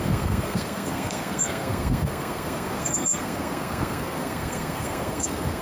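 Tits giving a few short, very high, thin call notes, scattered and with a brief cluster about two and a half seconds in, over a steady outdoor hiss. A few low muffled bumps sound in the first half.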